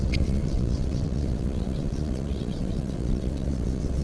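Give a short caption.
Steady low rumble throughout.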